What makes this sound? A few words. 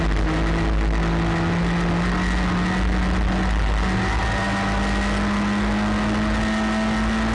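race car engine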